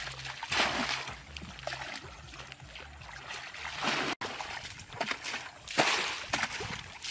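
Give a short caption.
Muddy water being scooped up and thrown out with a plastic bucket to bail a shallow stream channel dry.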